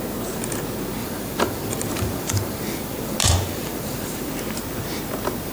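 A few scattered clicks and taps from a laptop's keys and mouse buttons as it is worked, the loudest a quick double click about three seconds in, over faint room tone.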